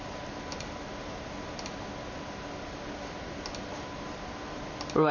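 A few faint, irregularly spaced computer mouse clicks, about four, over a steady low hiss of room and microphone noise.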